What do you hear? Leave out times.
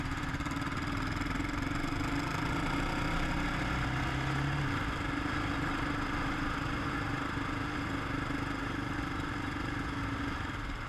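Quad bike engine running at a steady road speed.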